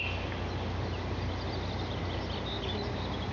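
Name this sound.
bird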